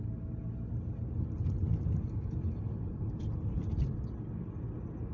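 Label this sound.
car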